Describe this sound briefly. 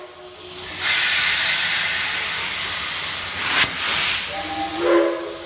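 JNR Class D51 steam locomotive standing at a platform, its steam hissing steadily.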